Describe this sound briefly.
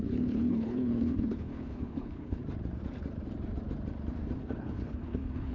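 Two-stroke dirt bike engine being ridden hard off-road, its revs rising and falling constantly, the throttle chopped and reopened many times. Clattering knocks come through over the engine.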